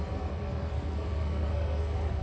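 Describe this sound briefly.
Aurizon G-class diesel-electric locomotive G535 approaching at the head of a freight train.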